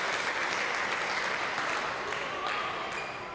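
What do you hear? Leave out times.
A group of children and adults applauding.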